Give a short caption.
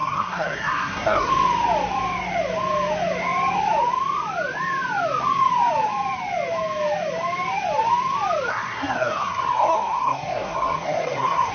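Ambulance siren sounding two patterns at once.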